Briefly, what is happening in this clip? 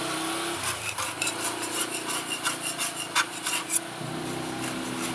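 A brush scrubbing paint remover over a motorcycle frame.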